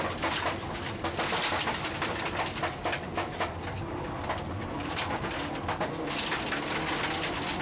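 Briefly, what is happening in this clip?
Rally car's engine running hard, heard from inside the cabin, under a constant crackle of gravel and stones striking the underbody and wheel arches as it drives a loose dirt stage.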